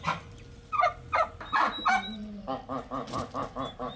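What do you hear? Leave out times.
Domestic geese honking in repeated bouts.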